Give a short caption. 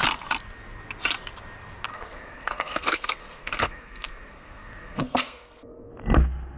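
Clicks and knocks of an airsoft grenade launcher being handled and readied.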